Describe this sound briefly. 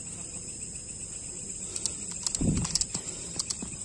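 Crickets chirring steadily in a high, unbroken drone.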